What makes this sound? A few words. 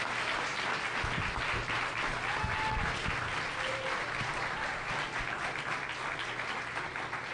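applause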